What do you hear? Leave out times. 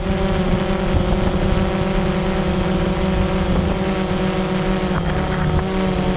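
DJI Phantom quadcopter's electric motors and propellers whining steadily, heard from the camera on board, with a few slight dips and wobbles in pitch as the rotors change speed.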